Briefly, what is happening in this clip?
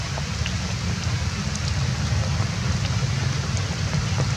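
Steady outdoor background of a low rumble under a hiss.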